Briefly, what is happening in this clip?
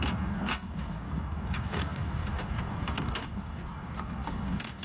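Irregular clicks, taps and light metal clatter as the metal parts of a kerosene heater's burner and wick mechanism are handled and refitted by gloved hands, over a steady low rumble.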